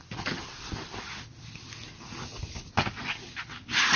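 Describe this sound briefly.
Pages of a glossy album photobook being turned and pressed flat by hand.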